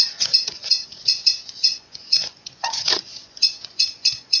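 A quick, uneven run of about twenty short, high clicks: key-press sounds from a tablet's on-screen keyboard as a search word is typed.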